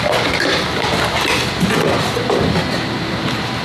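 A few light clicks and taps of small parts boxes and packaging being handled on a table. They die away after about two and a half seconds, leaving quiet room tone.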